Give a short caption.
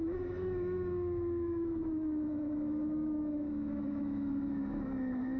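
Yamaha R6 supersport motorcycle's inline-four engine running at high revs.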